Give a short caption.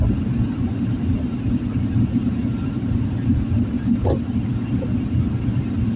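Car interior road noise while driving on wet pavement: a steady low rumble of engine and tyres, with a few faint scattered clicks.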